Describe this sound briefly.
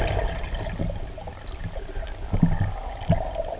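Underwater sound through a camera's waterproof housing: muffled rushing and gurgling of water moving around the camera, with a low rumble and scattered irregular knocks.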